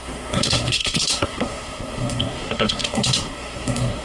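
Computer keyboard keys and mouse buttons clicking in a few short, scattered clusters while a trade order is entered.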